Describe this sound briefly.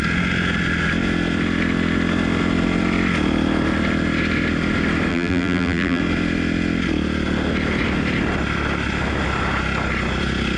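Dirt bike engine running at a fairly steady cruising speed, heard from the rider's seat while riding along a grass trail.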